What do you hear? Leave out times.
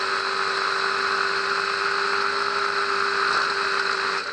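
Stadium Super Truck's V8 racing engine pulling hard under throttle, heard from inside the cab.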